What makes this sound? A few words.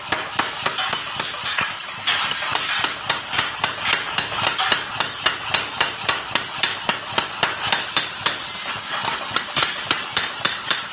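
power hammer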